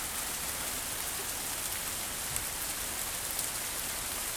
Sound effects > Natural elements and explosions
020525 2240 ermesinde chuva telefone 02
Friday, May 2nd Around 10:40 pm In Ermesinde Rain (fx-n) Cell phone microphone Recorded outdoors, close to the sound source 020525_2240_ermesinde_rain_telephone_02
field-recording, nature, rain